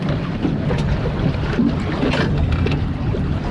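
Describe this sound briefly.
Wind rumbling on the microphone over open water around a fishing boat.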